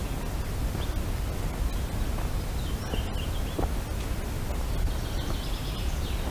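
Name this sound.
birds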